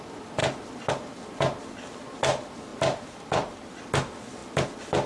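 A mallet striking a paint-covered canvas panel on a table: about nine sharp taps, roughly two a second.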